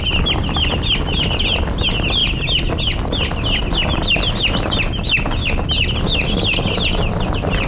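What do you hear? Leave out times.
A flock of baby chicks peeping without pause, many short high-pitched cheeps overlapping.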